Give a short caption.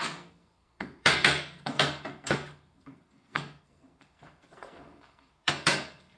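Steel plasma-table slats clanking and scraping as they are set back into the slotted supports of a Langmuir Systems Crossfire Pro table, turned so the ruined edge is down. The knocks are irregular.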